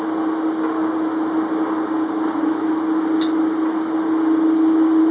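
Aircraft taking off from an airport about 2 km away: a steady distant drone with a hum, swelling slightly toward the end.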